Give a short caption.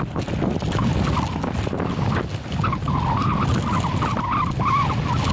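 A mountain bike riding fast over a rough trail: wind buffets the microphone and the bike rattles and clatters over the ground.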